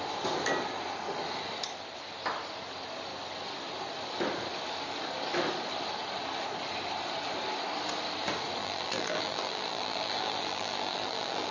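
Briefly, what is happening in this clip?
Steady kitchen background noise with irregular knocks and clinks of metal utensils against pots and pans, about eight over the stretch.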